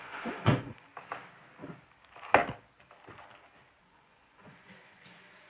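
Shrink-wrapped plastic DVD case being handled: a soft rustle of the wrap at the start, then two sharp clacks of the case against the wooden table, about a second and nearly two and a half seconds in, with lighter taps between them.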